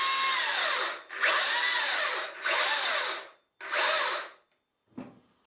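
Makita DUC353 36V cordless chainsaw running with no load, its motor and chain whirring with a steady whine. One run stops about a second in, then three shorter bursts follow, the pitch falling as each winds down when the trigger is released. A couple of faint clicks near the end.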